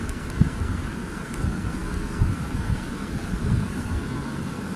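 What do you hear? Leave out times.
Handling noise from a handheld phone microphone: irregular low bumps and rumbles over a steady background hiss.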